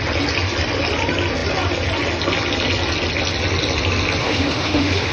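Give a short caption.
Bath tap running, water pouring steadily into a filling bathtub.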